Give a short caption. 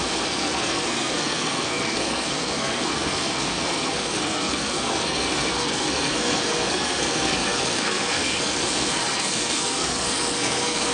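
Boeing 747's hydraulic system running during a landing gear retraction test on jacks: a constant loud rushing whine with several steady tones and no distinct clunks.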